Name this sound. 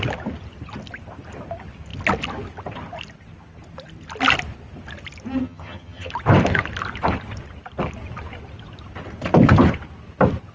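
wooden boat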